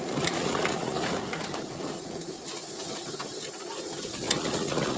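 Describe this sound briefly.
Car driving slowly over a rough dirt road, heard from inside the cabin: a dense, irregular rattle from the body and suspension over the running engine, with a few sharper clicks.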